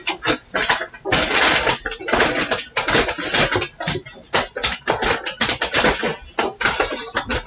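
Tissue paper and a shopping bag crinkling and rustling as items are rummaged out: a dense, irregular run of sharp crackles.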